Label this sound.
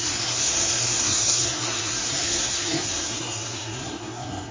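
machine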